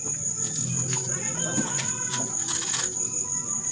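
Crickets trilling as one steady high note, with scattered clicks and light knocks from hand work on the grass chopper's sheet-steel hopper housing, a quick cluster of them about three seconds in.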